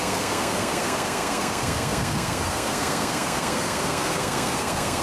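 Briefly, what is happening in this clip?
Waterfall and cascading stream water: a loud, steady rush of falling water.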